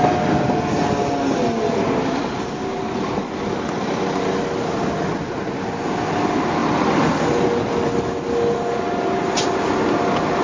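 Class 172 Turbostar diesel multiple unit running along the platform, giving a steady whine whose tones shift in pitch over the rumble of the train. One sharp click comes about nine and a half seconds in.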